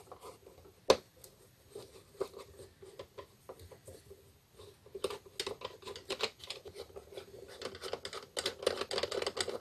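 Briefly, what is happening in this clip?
A screwdriver working the screws in the bottom plate of an Intel NUC mini PC's metal-and-plastic case. A few separate clicks and taps come first.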